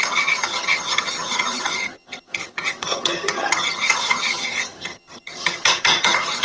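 A spoon stirring food colouring mixed with a little water, scraping and clinking against its container, with sharper, louder clinks near the end.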